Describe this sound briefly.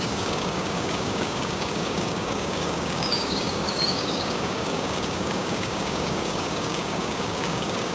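Steady gentle rain falling on a surface: an even hiss of patter with scattered single drop ticks.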